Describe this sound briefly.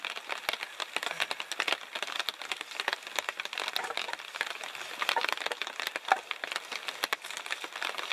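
Steady rain pattering: a dense, even stream of small drop ticks.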